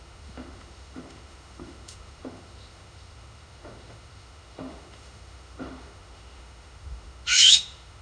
Soundscapes > Nature
Young blue Jay, hammering and car noise 08/18/2023
Blue Jay, hammering and car noise
animal, bird, blue-jay, farm